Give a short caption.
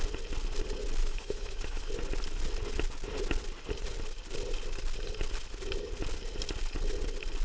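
Mountain bike riding fast down a loose gravel track: tyres crunching over stones and the bike rattling, with wind buffeting the camera's microphone as a steady low rumble.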